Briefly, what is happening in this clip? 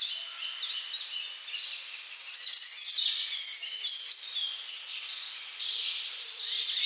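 Many songbirds singing at once in a dense, overlapping chorus of chirps, trills and whistled phrases, with no traffic or aircraft hum beneath it.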